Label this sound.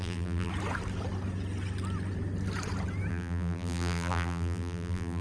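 waves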